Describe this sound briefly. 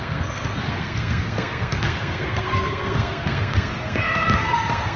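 Basketball game on a hardwood gym court: the ball bouncing and striking repeatedly, with players' voices calling out now and then, over a steady low rumble.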